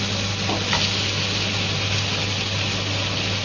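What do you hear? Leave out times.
Chicken pieces and chopped vegetables sizzling steadily as they fry in a pan, with a low hum underneath. A few light clicks come through.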